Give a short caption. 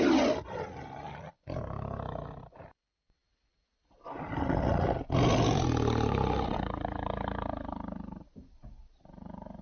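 A tiger roaring and growling in a series of about half a dozen calls with short gaps between them. Some calls cut off abruptly where the recorded clips are edited together.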